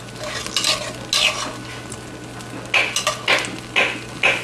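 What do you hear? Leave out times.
Metal spoon scraping and clinking against the inside of a glazed clay cazuela, in irregular strokes, as a spoonful of pork lard is stirred and spread over the pot while it melts. A steady low hum sits underneath.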